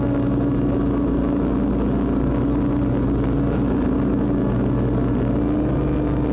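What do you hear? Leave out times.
Riding lawnmower's engine running loud and steady while mowing, heard close up from on the mower.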